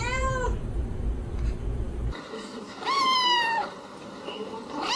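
A cat gives one short meow, then a kitten gives two higher-pitched meows, the second near the end.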